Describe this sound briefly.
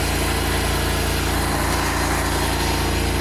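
SCAG V-Ride II stand-on mower's engine running steadily as the machine plows snow.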